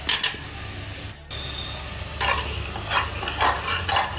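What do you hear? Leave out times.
A steel spoon stirring pork and potato pieces in a metal pot, clinking and scraping against the sides, over the low sizzle of frying.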